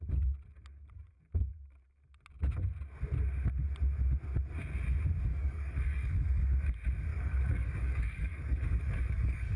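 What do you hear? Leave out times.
Canoe hull sliding down a snowy slope, a steady loud scraping rumble carried through the hull to the bow-mounted camera.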